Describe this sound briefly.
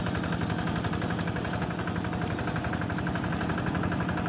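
Yanmar G1000 hand tractor's single-cylinder diesel engine running steadily with a fast, even chugging while it pulls a moldboard plow through soft wet paddy soil.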